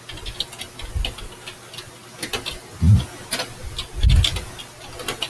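Scattered clicks of a computer keyboard and mouse during text editing. Two heavier low knocks come a little past halfway, the second, about four seconds in, the loudest.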